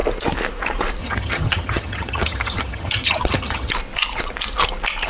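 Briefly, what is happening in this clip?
Close-miked eating: biting into and chewing food, with many small irregular crunches and mouth clicks.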